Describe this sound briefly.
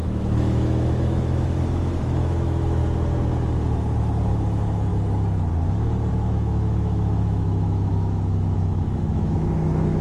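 2006 Ducati Monster 620's air-cooled L-twin engine running steadily on the move.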